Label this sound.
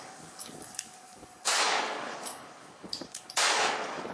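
pistol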